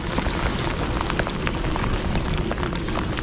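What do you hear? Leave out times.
Steady rain falling on the lake water and the kayak: a continuous patter of many small drop ticks over a low rumble.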